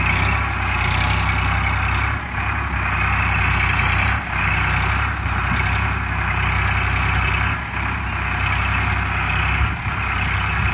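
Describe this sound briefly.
Eicher 557 tractor's diesel engine running steadily under load as it drags a rear land leveller across loose soil.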